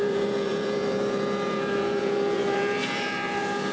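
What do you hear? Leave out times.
Woodmaster 725 planer with a helical cutterhead running.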